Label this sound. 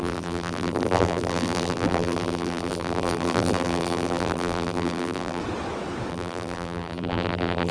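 ocean waves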